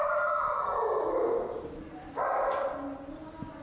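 Marker pen squeaking across a whiteboard as a word is written: one long squeak of about two seconds, then a shorter one soon after.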